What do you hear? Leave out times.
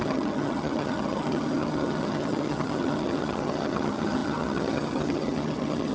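A 7.5-inch gauge miniature train running along its track: a steady, even sound of the train and its wheels on the rails, with a constant low hum.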